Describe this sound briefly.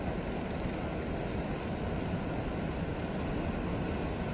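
Heavy ocean surf breaking continuously, a steady rush of noise with no let-up.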